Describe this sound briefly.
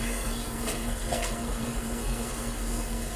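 Beef adobo and bean sprouts sizzling in an aluminium wok while a spatula stirs them, scraping and knocking against the pan a few times, over a steady low hum.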